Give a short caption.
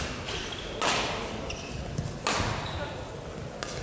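A long badminton rally.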